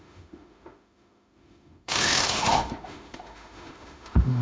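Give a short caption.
Shuffling and handling noises with muffled voices.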